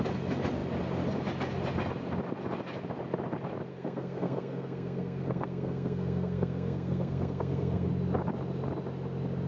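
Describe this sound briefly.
Twilight Express Mizukaze (Kiha 87 series diesel-electric hybrid train) running along the track, heard from its open rear observation deck: a steady engine hum with wheel clicks over the rail joints.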